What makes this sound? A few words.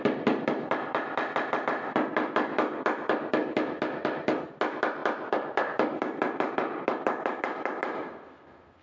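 rubber mallet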